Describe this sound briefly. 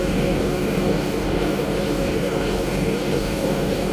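A ship's engine running with a steady, unchanging drone.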